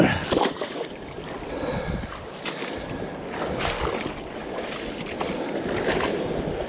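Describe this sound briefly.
Water sloshing and splashing in a shallow rock pool as a hand feels around under a boulder, with a few sharp splashes.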